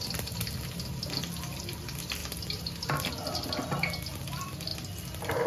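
Sliced vegetables sizzling in hot oil in a steel wok over a gas burner, a steady hiss with fine crackling pops. It grows louder about five seconds in.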